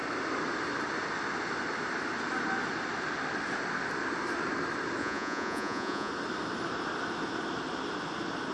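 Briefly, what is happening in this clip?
Daegu Metro Line 2 subway train running through a tunnel, heard from inside the carriage.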